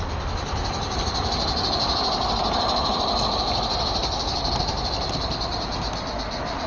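Live-steam model Beyer Peacock tank locomotive 'Mannin' running past with a fast, even chuff and a hiss of steam, growing louder about one and a half seconds in and easing off as it goes by.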